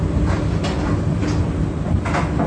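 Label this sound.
knocking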